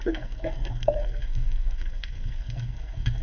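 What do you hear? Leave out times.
Underwater sound picked up by a GoPro in its waterproof housing: a steady low rumble of moving water, with bursts of gurgling bubbles and scattered clicks.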